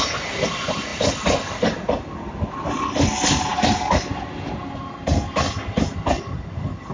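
Eastern Railway EMU local train passing close by, its wheels clacking over rail joints in an uneven run of sharp knocks, with a faint steady whine in the middle.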